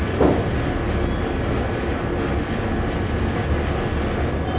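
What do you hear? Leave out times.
Steady low rumble of background room noise.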